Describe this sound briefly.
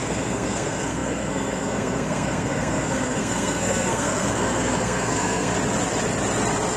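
Scag Turf Tiger zero-turn mower's Cat diesel engine running steadily with its cutting deck engaged in overgrown grass.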